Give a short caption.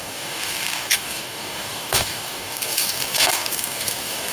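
Hatchet chopping into a leaning tree trunk: four single, spaced blows.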